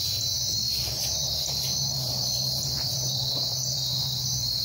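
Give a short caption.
Crickets chirring in a steady chorus, with a regularly repeating pulsed call over it.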